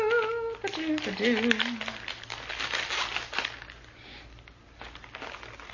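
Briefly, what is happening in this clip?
Plastic poly mailer bag being snipped open with scissors and crinkled as it is handled and pulled apart.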